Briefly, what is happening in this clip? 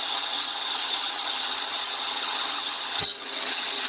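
Steady machine hum with faint fast ticking.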